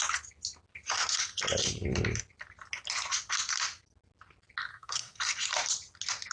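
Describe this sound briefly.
Packaging crinkling and rustling in quick, irregular bursts as hands dig through a phone's accessory box and lift out the charger.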